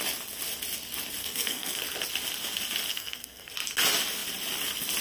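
Shiny metallic gift-wrap paper being crinkled and pulled open by hand, a continuous crackling rustle. It has a sharp loud rustle at the start and a louder rip about four seconds in as the wrap is torn away.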